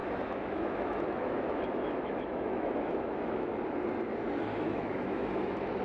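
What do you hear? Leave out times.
Boeing 737-500 jet engines running at low thrust as the airliner taxis and lines up on the runway, heard across the airfield as a steady rushing noise.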